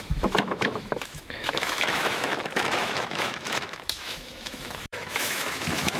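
Black plastic tarp crinkling and rustling as it is pulled and tucked over a stacked firewood pile, with scattered knocks and clicks. The sound breaks off abruptly about four and a half seconds in, then a wooden pallet is picked up.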